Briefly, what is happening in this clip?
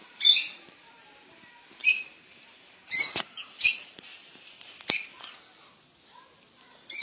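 Small caged finches giving short, sharp chirping calls at irregular intervals, with a few wing flutters mixed in.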